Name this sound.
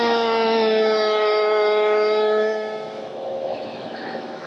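router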